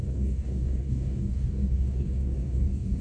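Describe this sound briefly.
Vehicle engine and body rumbling low and steady, heard from inside the cab while driving.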